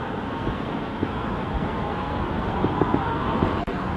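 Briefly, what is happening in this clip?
Steady outdoor roar of open-air ambience.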